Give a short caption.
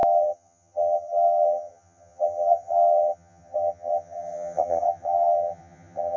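Spotted dove cooing: low coos in short phrases of two or three notes, repeated over and over without a pause.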